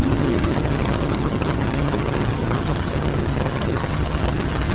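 Steady rain falling on a city street, an even hiss of rainfall with faint scattered drop ticks.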